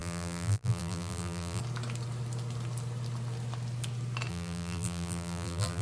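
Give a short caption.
Battered guobaorou pork pieces frying in shallow oil in a stainless steel pan: a steady sizzle with scattered small crackles, over a constant low hum.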